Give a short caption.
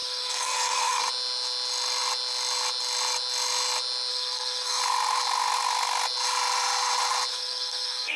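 Drill press running, spinning a plywood pulley blank on a threaded-rod arbor while a hand-held tool is pressed against its rim, rubbing and scraping a V-groove into the wood.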